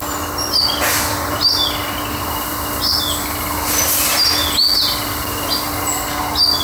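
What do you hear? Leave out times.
Wild birds chirping.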